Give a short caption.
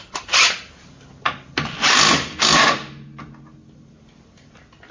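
Impact wrench run in three short bursts.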